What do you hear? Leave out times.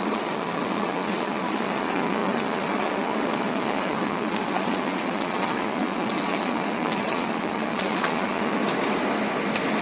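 Automatic paging and labeling machine running: a steady mechanical hum from its conveyor and drives, with occasional light clicks scattered through.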